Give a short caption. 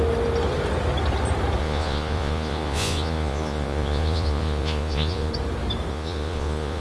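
A vehicle's steady low rumble, with a faint hum above it and scattered small ticks.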